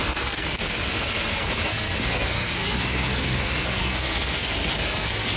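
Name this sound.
stream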